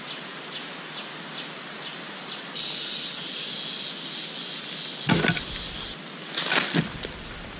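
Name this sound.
insects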